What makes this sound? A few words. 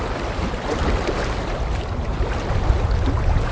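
running water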